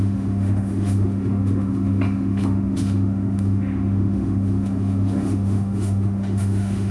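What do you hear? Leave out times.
Steady low machinery hum of a meat-processing room, with faint scrapes and ticks of a knife cutting the meat off reindeer rib bones.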